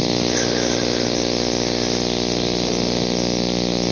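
Steady low electrical hum with a faint hiss, unchanging throughout, the kind of mains buzz carried by a sound system or recording chain.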